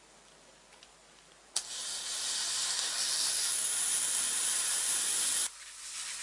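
A loud sizzling hiss that starts with a sharp click about one and a half seconds in and cuts off abruptly about four seconds later, leaving a fainter crackling hiss.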